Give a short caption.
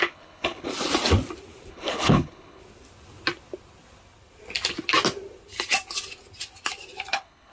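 Clothes and nylon packing cubes being handled in an open suitcase: irregular fabric rustling and crinkling, with a few sharper knocks.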